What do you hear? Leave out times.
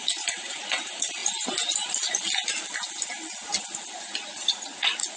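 Battered cauliflower and potato pakoras deep-frying in hot oil in a kadhai.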